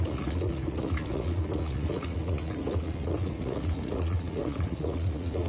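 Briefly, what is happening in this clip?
Water pouring from the dispenser into a GE 15 kg top-load washing machine while its basket of wet towels turns, a steady splashing over the low hum of the machine's drive, during the washer's intermediate spin leading into the rinse fill.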